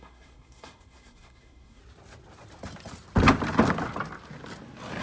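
A wedged wooden door being forced open: after a few quiet seconds it gives way with a sudden loud crash and a short clatter.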